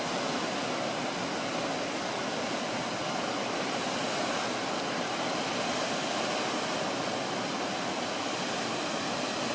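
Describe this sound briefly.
Steady rush of a waterfall plunging into a pool.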